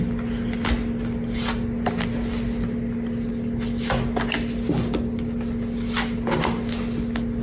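Oracle cards being drawn one at a time from a fanned-out deck and laid down on a cloth: soft, irregular card taps and slides, over a faint steady hum.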